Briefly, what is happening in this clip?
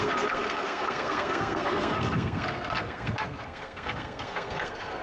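Scale-model steam traction engine running as it drives along, with a rapid exhaust beat and hissing steam.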